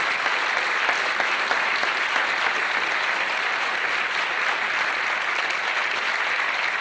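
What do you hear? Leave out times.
A large auditorium audience applauding steadily.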